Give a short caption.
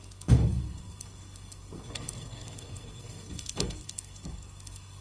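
Kitchen work: scattered sharp knocks and clinks of pots and utensils over a faint steady hiss.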